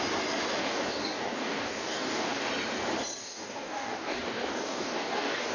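BNSF double-stack container cars rolling past at speed: a steady, loud rush of steel wheels on rail, with short high-pitched wheel squeals and a brief dip in the noise around the middle.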